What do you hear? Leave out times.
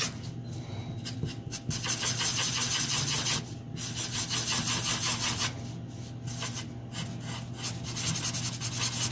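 Copic alcohol marker nib rubbing over paper in quick back-and-forth strokes.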